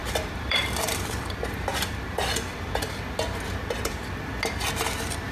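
A wooden spoon scraping and knocking against a metal pan as hot caramel is scraped out of it into a glass baking dish, giving faint, irregular clicks and taps.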